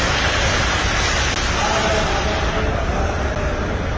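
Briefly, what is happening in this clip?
Water spraying from a car-wash pressure washer.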